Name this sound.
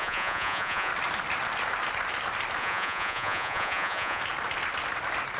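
applause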